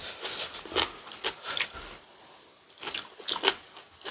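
Close-miked eating sounds: biting and chewing braised cutlassfish and side dishes, with irregular short crunchy clicks and smacks. They ease off for about a second in the middle, then pick up again.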